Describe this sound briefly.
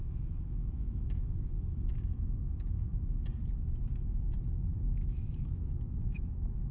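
Steady low rumble of a 2022 Mitsubishi Xpander Ultimate CVT's engine and tyres on the road, heard inside the cabin while driving.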